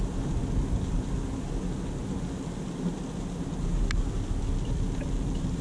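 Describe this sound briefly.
Cabin noise inside a DongFeng Forthing T5 EVO SUV cruising on a wet road.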